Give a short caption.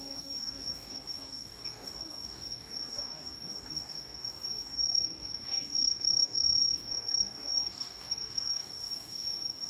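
Crickets chirping in a steady, high, fast trill, over a low background rumble.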